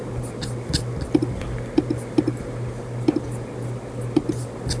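Irregular light clicks of a computer mouse, several in quick pairs, over a low steady hum.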